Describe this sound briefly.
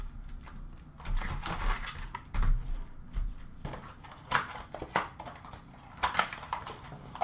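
Upper Deck hockey card packs being torn open by hand: repeated crinkling and tearing of the pack wrappers, in irregular bursts, with cards handled in between.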